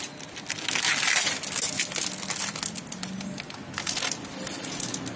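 Clear plastic packing tape crinkling and tearing as a taped aluminium can is pulled free from a cardboard box, in a dense run of crackles that is loudest about half a second in.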